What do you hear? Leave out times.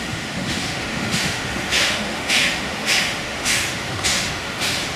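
The Sugar Cane Train's narrow-gauge steam locomotive chuffing as it works along the line.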